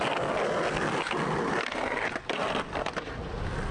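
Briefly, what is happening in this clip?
Skateboard wheels rolling loudly over concrete, with the trucks grinding along a concrete curb in slappy curb grinds, and several sharp clacks of the board hitting the ground.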